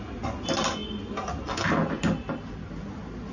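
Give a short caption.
Hard plastic clicks and knocks as a GoPro in its frame and a J-hook buckle mount are handled and set down on a table. There are several scattered taps.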